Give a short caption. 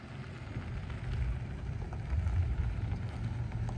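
A vehicle driving slowly on a dirt road.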